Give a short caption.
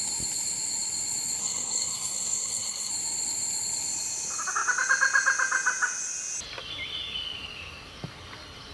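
Night insects trilling steadily at several high, level pitches.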